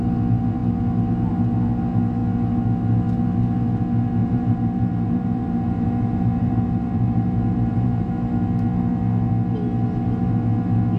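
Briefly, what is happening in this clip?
Steady cabin drone of a Boeing 767-300's turbofan engines at climb power, mixed with airflow noise: a constant low rumble carrying several steady hum-like tones.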